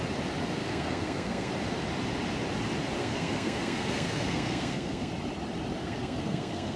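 Ocean surf washing up a sandy beach: a steady rushing noise with a deep rumble under it. The higher hiss thins out suddenly a little past halfway.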